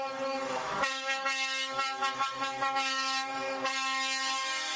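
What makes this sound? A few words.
air horn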